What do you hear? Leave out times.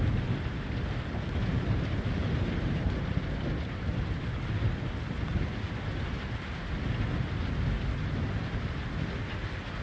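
Rain falling steadily.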